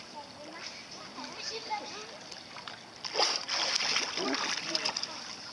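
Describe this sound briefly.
Water splashing as a child swims in a pool: a loud splash as he enters the water.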